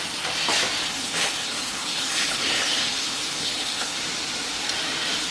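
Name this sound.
frying oil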